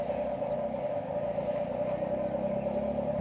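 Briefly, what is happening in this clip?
Toy excavator running with a steady whir and a low hum underneath.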